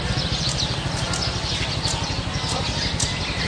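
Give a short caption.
Small motorcycle engine running with a steady low putter, with birds chirping high over it.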